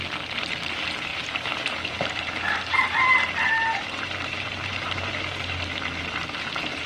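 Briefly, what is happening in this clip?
Chicken pieces deep-frying in oil, a steady sizzle.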